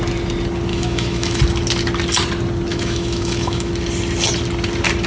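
A few scattered clicks and taps of plastic wrapping being handled at a sink. The sharpest click comes near the middle, all over a steady low hum.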